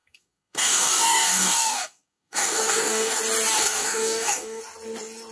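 Electric hand-held immersion (stick) blender whisking cake batter in a steel bowl, run in two bursts: the first starts about half a second in and winds down with a falling pitch, the second starts just under two and a half seconds in and stops abruptly near the end.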